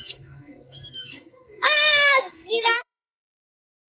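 Newborn kittens mewing: four short, high-pitched cries, the longest about two seconds in, cut off suddenly about three seconds in.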